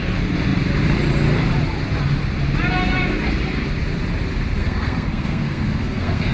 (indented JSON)
{
  "title": "Chéngdū Rd, Wanhua District, Taipei City - soundwalk",
  "date": "2012-11-15 14:00:00",
  "description": "Soundwalk, Binaural recordings, Sony PCM D50 + Soundman OKM II, ( Sound and Taiwan - Taiwan SoundMap project / SoundMap20121115-19 )",
  "latitude": "25.04",
  "longitude": "121.51",
  "altitude": "16",
  "timezone": "Asia/Taipei"
}